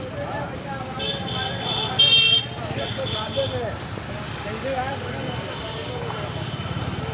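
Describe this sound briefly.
Busy market street: crowd chatter and traffic noise.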